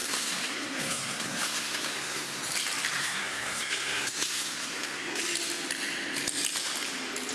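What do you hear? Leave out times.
Footsteps shuffling and crunching through a floor thickly covered with loose sheets of paper: a continuous crinkling rustle full of small crackles.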